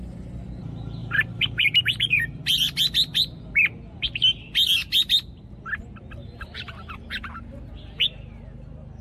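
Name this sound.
bulbul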